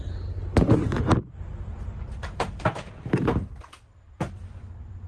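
Several knocks and clatters of RV doors and fittings being handled, over a steady low hum from the RV's running generator.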